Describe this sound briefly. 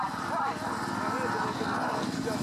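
Motocross bike engine running and revving through a jump and the ride away.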